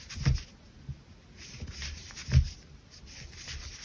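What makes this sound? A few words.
crochet hook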